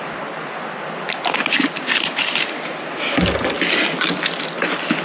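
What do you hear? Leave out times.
Plastic spork stirring macaroni and cheese in a metal camping pot: irregular scraping clicks of the spork against the pot.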